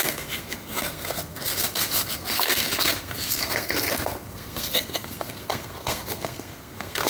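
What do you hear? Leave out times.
Small cardboard product box being opened by hand: irregular rustles, scrapes and light taps of the packaging as the lid and inner tray are worked loose.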